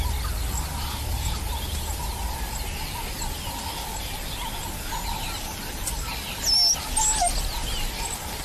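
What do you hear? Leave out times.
Outdoor wildlife ambience.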